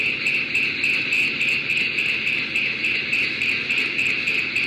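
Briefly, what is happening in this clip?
Excavator-mounted hydraulic circular saw cutting into quarry stone.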